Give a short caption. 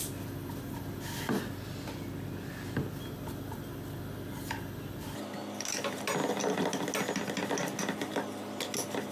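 Wooden rolling pin knocking and rolling on a round board as chapati dough is rolled out thin, in scattered clicks and taps.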